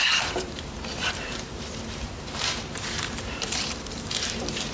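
Japanese side grooving plane (waki-ganna) taking short passes along the side walls of a groove in softwood timber: a few faint, brief scraping strokes of the blade shaving wood, unevenly spaced about a second apart.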